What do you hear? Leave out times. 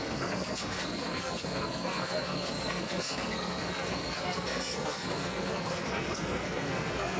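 Kobelco SK200 Acera Geospec crawler excavator running and travelling on its steel tracks: a steady loud mechanical noise with a faint high whine and light ticking from the track chain.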